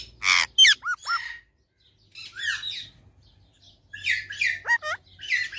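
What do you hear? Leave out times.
Indian ringneck parakeets calling in bursts.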